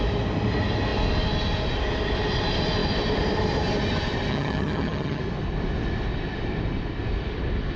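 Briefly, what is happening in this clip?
Freight train of tank cars rolling past: a steady rumble of steel wheels on rail.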